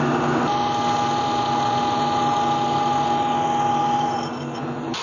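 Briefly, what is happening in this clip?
Vertical milling machine starting up with a rising motor whine.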